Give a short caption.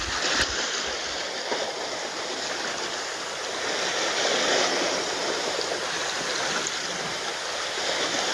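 Small sea waves washing and lapping over a rocky shoreline.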